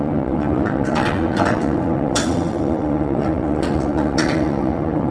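Metal clinks and knocks from hand work on a blower exhaust fan motor being refitted: a handful of sharp taps, the loudest about two and a half seconds in, over a steady low hum.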